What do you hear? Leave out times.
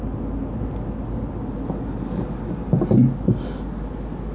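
Light clicks and knocks of knives being handled, as a small metal keychain knife is set against the blade of a large folding knife.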